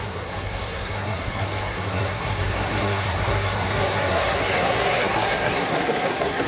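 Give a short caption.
Norfolk Southern freight train passing at speed.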